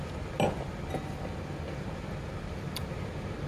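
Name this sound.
glass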